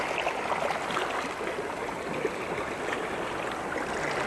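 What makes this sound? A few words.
ocean waves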